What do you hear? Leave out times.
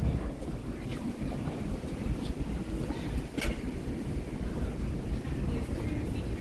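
City street traffic: a steady low rumble of vehicles.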